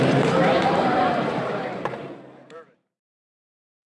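Indistinct voices and chatter echoing in a gym, fading out steadily, with one sharp knock about two seconds in; the sound then cuts to silence just before three seconds in.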